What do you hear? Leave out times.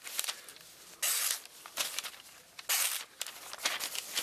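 Kershaw Intellect folding knife's 8Cr13MoV stainless drop-point blade cutting through catalog paper, in a series of irregular rasping, tearing strokes mixed with the crinkle of the pages being handled. The cut tears and snags rather than slicing clean, which the user puts down to his own technique.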